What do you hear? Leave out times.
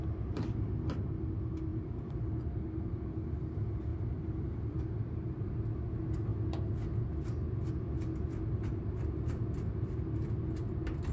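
Steady mechanical hum and rumble of rooftop refrigeration and HVAC equipment running.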